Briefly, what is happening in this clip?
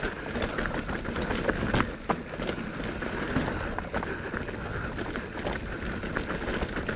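Commencal Meta AM mountain bike descending a dirt trail at speed: tyres on dirt and loose ground, rattling bike parts and wind rush, with frequent knocks from bumps.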